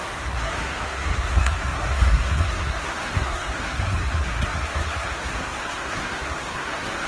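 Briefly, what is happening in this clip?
Creek water rushing steadily.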